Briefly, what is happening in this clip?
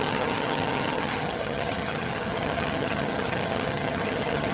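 Electric jigsaw with a fine-toothed blade running steadily as it cuts clear acrylic sheet.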